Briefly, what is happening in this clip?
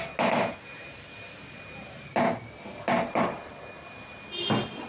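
Kitchen knife chopping vegetables on a cutting board.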